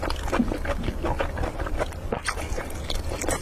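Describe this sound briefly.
Close-miked eating sounds of pig intestine being bitten and chewed, with many short wet clicks of the mouth and lips, a few louder bites, and a steady low hum underneath.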